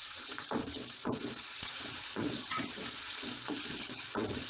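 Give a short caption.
Onions, ginger-garlic paste and curry leaves sizzling in hot oil in a kadai, with a metal spoon stirring and scraping against the pan in many quick strokes.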